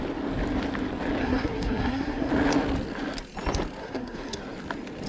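Mountain bike riding fast over a dirt pump track: tyres rolling on the dirt with wind on the microphone, a steady buzz from the bike, and scattered rattles and clicks, with a sharp knock about three and a half seconds in.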